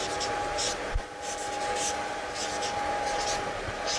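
Felt-tip marker writing on flip chart paper: a run of short, squeaky strokes. A single low thump about a second in.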